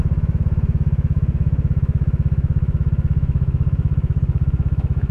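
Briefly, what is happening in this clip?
Motorcycle engine running steadily at low revs, with an even rapid pulsing of the exhaust, as the bike rolls slowly in.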